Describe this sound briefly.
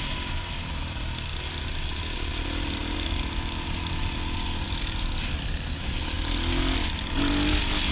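Dual-sport motorcycle engine running steadily under way, with a constant rush of air noise.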